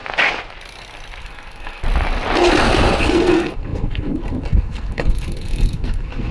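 Mountain bike on icy asphalt: a short tyre skid scrape at the start, then a low rumble begins suddenly about one and a half seconds in. About two and a half seconds in comes a loud scrape, lasting about a second, as the bike slides on its side across the ice. Tyres then roll on with a low rumble and scattered clicks.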